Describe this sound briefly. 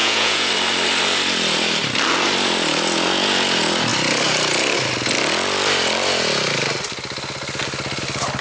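KTM enduro dirt bike's engine revving up and down repeatedly as the bike struggles up a steep dirt climb.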